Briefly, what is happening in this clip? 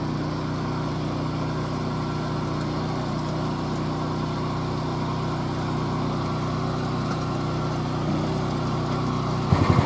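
Honda GX340 single-cylinder engine of a Grillo G107D walk-behind tractor running a 27-inch rotary tiller.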